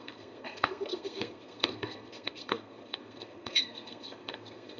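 Basketball bouncing on a hard outdoor court, a sharp knock about once a second, with a few short high squeaks between three and four seconds in.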